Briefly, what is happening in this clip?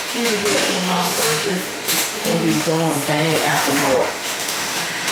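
Indistinct talking in the background, with a few sharp knocks and clatters of things being handled in a kitchen.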